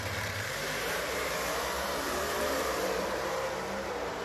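Drag race cars launching off the line and accelerating hard down the strip, a loud engine noise whose pitch sinks slightly as they pull away.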